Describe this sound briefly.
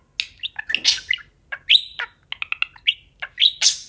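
Budgerigar warbling and chattering at its reflection in a toy mirror, a rapid unbroken stream of short chirps, squeaks and clicks.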